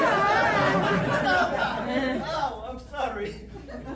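Several voices talking over one another, unclear enough that no words can be made out; loudest in the first two and a half seconds, then dying down.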